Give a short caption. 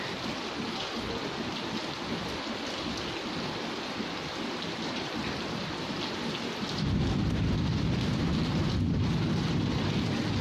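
Steady rain falling on a flooded yard and on louvred glass window panes.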